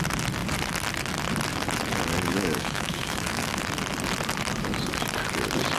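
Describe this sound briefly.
Steady thunderstorm rain falling on surfaces, an even hiss.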